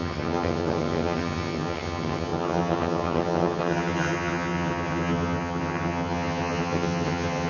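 Wind buffeting the microphone over the wash of small breaking surf, a rough low rumble that grows louder about three seconds in.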